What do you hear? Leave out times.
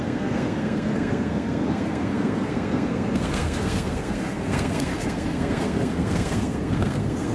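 Cabin noise of an Airbus A321-200 on final approach: a steady rumble of engines and airflow with a faint high whine.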